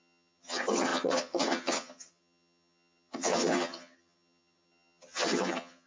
bottled water
water in bottle
recorded by xiaomi lite A2
edited in audacity
free, splash, water, bottle, splashing, plastic